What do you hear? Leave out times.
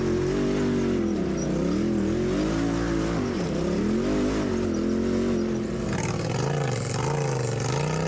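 Polaris RZR Turbo side-by-side engine heard from the cab, its pitch rising and falling again and again as the throttle is worked over rocks.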